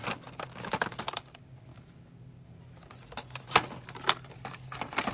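Plastic blister-pack air freshener cards clicking and crinkling as they are picked up and handled off a store shelf, in three short flurries of clicks.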